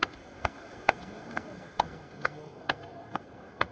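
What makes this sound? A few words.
fireworks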